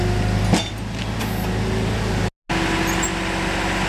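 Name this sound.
tracked machine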